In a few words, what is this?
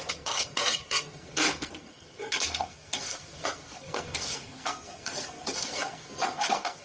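stirring spatula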